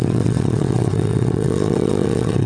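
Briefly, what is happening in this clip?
125 cc pit bike's single-cylinder four-stroke engine running under way, heard close from the rider's seat, the revs dipping and rising again several times as the throttle is eased and reopened.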